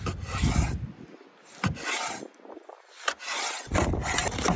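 Knife cutting on a wooden cutting board: rough slicing strokes and several sharp knocks of the blade meeting the board, more of them near the end as a red chile is cut.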